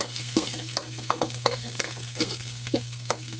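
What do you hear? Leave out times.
Chopped garlic and onion sizzling in hot oil in a wok, stirred with a metal spoon that clicks and scrapes against the pan again and again.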